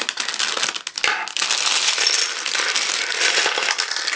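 Clear plastic bag of LEGO pieces crinkling as it is handled and emptied, with small plastic LEGO pieces clattering onto a wooden table. A sharp knock comes about a second in.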